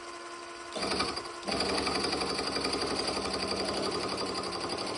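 Milling machine spindle running with a steady hum, then about a second in the cutter bites into a cast-iron casting. From just under two seconds in it takes a steady roughing cut, a louder, rough, even grinding over the motor hum.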